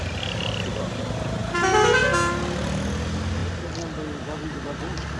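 A vehicle horn sounds once, briefly, about a second in, its pitch shifting in steps, over a steady low rumble and distant voices.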